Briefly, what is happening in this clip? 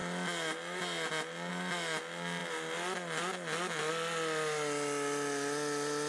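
Portable fire-sport pump engine idling steadily.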